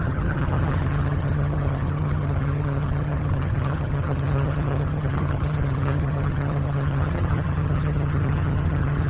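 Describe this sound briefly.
Volvo FMX 440 truck's six-cylinder diesel engine running as the tractor unit manoeuvres with a low loader.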